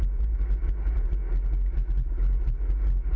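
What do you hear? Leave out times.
Steady wind rumble on the microphone of a camera mounted on a moving road bike's handlebars, with road noise from the tyres rolling on asphalt.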